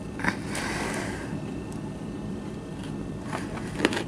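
A crisp snap as a bite is taken from a chocolate-dipped pretzel, about half a second in, followed by faint chewing.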